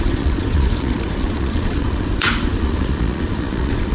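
Low steady room noise with a single sharp click about two and a half seconds in.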